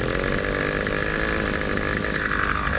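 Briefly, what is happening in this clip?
Tanaka TBC-270PN commercial brush cutter's small two-stroke engine running at idle.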